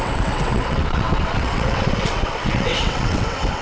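Loud, steady background rumble with hiss, picked up by the recording microphone.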